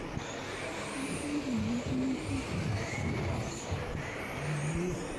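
Radio-controlled off-road racing buggies running around a dirt track, their motors whining and rising and falling in pitch as they speed up and slow down.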